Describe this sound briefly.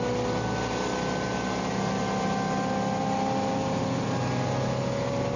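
2004 Maxum 24 SC's 350 V8 engine accelerating.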